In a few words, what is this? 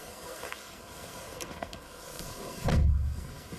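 power window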